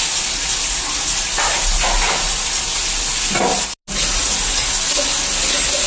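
Kitchen tap running a steady stream into a stainless steel sink, with a few sharp clinks of steel utensils being hung on a wall rack. The sound cuts out for an instant about four seconds in.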